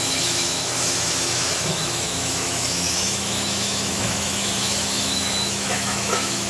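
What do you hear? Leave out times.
Steady hum and hiss of running machine-shop machinery around a powered-up CNC machining center.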